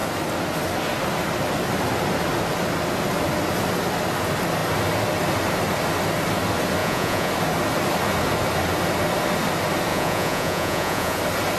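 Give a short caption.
Steady rushing of water and machine noise from an industrial cook, quench and chill system for pasta, with water pouring through its stainless-steel mesh baskets.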